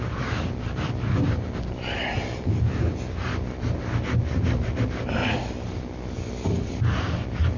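Jute carpet padding being rolled down and pressed by hand onto a glued car floor: soft rubbing with scattered muffled bumps, and two short breaths about two and five seconds in.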